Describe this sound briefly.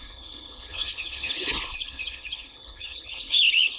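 Birds chirping over a steady high-pitched background chorus.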